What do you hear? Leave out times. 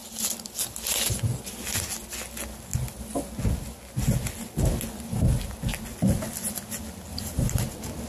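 Hands stretching and working deflated latex balloons, one being pushed inside another: irregular rubbery rustling with sharp little snaps.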